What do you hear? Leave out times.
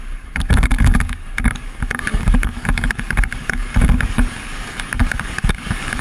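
A skeleton sled running fast down an ice bobsleigh track: a constant rumble and rattle of the runners on the ice mixed with heavy wind buffeting the head-mounted camera's microphone.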